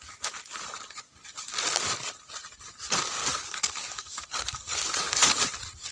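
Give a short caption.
Woven plastic sack crinkling and rustling as it is handled and closed, in irregular bursts with short crunches.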